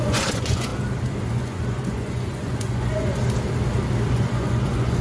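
Consommé-dipped tortilla and chopped onions and peppers frying on a hot cast-iron griddle pan, a steady sizzle with two brief louder bursts of hiss about half a second in.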